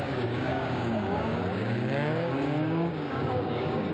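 Several hot rod race cars built on VW Beetle bodies revving together, their engine notes rising and falling over one another as they run in a pack.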